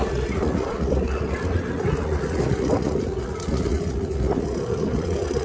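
Electric kick scooter riding fast over a rough dirt track: a steady whine from its electric motor over a continuous low rumble of tyres on the bumpy ground and wind on the microphone.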